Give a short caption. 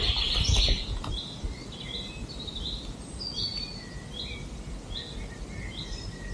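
A small bird singing.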